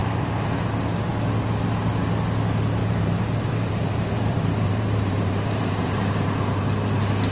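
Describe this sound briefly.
Diesel engines of a sugarcane harvester and the tractor pulling a cane transporter running steadily, a constant low drone, as the harvester loads chopped cane into the bin.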